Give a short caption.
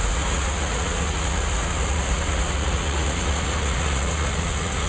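EZ Boardwalk portable band sawmill running steadily, its engine-driven band blade cutting lengthwise through a log as the saw head travels along the track.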